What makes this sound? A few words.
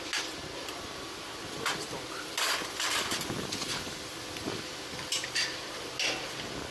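exhaust pipe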